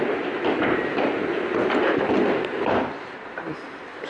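Ceramic crockery clinking and knocking as a grey-and-blue stoneware jug is picked up from among cups, plates and bowls, with one sharp, ringing clink about three seconds in.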